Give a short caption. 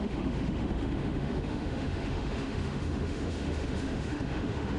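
Freight train's boxcars and covered hoppers rolling past, a steady rumble and rattle of steel wheels on the rail.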